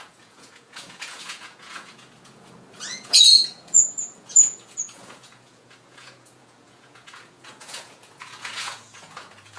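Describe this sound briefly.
Seagreen parrot finches giving short high chirps now and then, with scattered light clicks and pecking as they feed in a wire cage.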